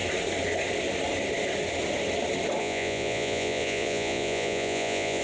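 Large wok of hot oil deep-frying food: a steady bubbling hiss, with the gas wok burner running under it.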